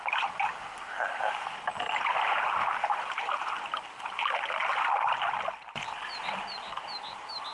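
Kayak paddle strokes splashing in the water, with irregular dips of the blades. About five and a half seconds in, the paddling stops, leaving a steady outdoor hiss with a quick run of about five short, high, falling chirps.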